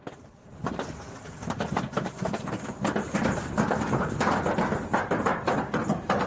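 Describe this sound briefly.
Mini rail coaster cart clattering along its track.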